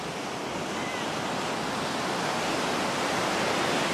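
Ocean surf breaking and washing up onto the sand, a steady rush that swells louder toward the end as a wave breaks close to shore.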